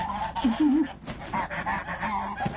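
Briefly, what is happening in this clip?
Domestic goose honking loudly over and over, agitated calls from a goose on the attack.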